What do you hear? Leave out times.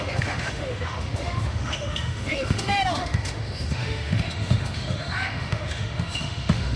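A basketball bouncing on a hardwood court during a game, amid scattered shouting voices of players and spectators in a large gym hall.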